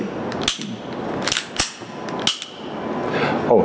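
Four sharp metallic clicks, spread over about two seconds, from the action of an unloaded Ruger LCP pocket pistol being worked by hand just after reassembly.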